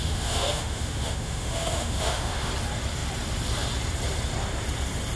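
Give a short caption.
Diesel engine of a fire apparatus running steadily at the fireground, a constant low rumble under a wide hiss, with a few faint distant voices.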